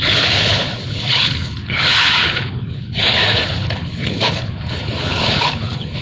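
Loose dried coffee cherries scraping and rustling in repeated strokes, roughly one a second.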